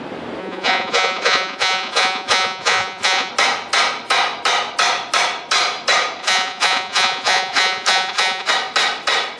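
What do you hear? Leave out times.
Ball-peen hammer striking a steel drift punch to drive steel shafts out of a welded pivot assembly.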